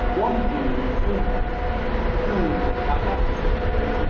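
Freight train hauled by a JR Freight EF510 electric locomotive, approaching at low speed: a steady low rumble with a faint steady whine above it.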